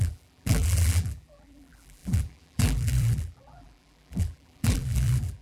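Subwoofer playing a deep bass beat in a repeating pattern: a short hit and then a longer half-second one, about every two seconds, each pulse carrying a harsh buzz on top of the low tone.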